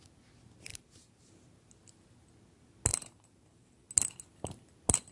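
Light-up LED fidget spinner being handled and flicked: a faint click about half a second in, then four or five sharp, bright clicks in the second half.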